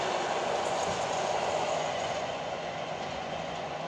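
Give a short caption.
Electric multiple unit passenger train passing and running off into the distance, its rail and wheel noise fading steadily.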